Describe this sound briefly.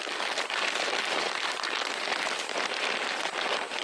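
Sleeping bag being folded and rolled up by hand, its fabric rustling and crinkling in an irregular stream throughout.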